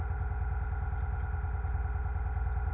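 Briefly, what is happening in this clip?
Fishing boat's engine running steadily under way, a deep drone with a steady whine on top.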